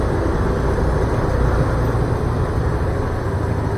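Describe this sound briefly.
Steady engine and road noise from a motor scooter riding slowly in stop-and-go traffic.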